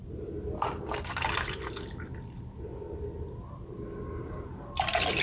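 Milk poured from a small carton into a metal saucepan of milk and cream: faint drips and small splashes, then a louder gush of pouring near the end.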